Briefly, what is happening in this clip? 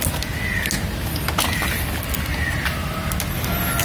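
A few faint, sharp clicks as the plastic wiring couplers for the lights at the front of a Honda Activa scooter are worked loose by hand.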